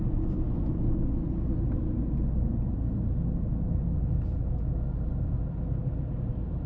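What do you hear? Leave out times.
Volvo S40's 1.6-litre turbodiesel engine and tyre noise as the car drives along at a fairly steady pace, a continuous low rumble with a faint engine hum over it.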